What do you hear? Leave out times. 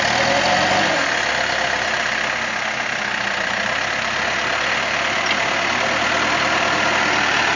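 Vehicle engine running steadily.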